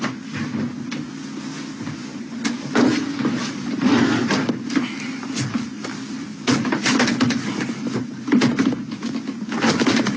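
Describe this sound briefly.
Irregular knocks and thuds of someone banging and pushing on a stalled elevator's closed metal doors, over a steady low hum.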